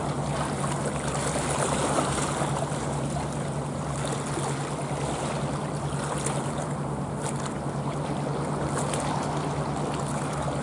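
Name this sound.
waves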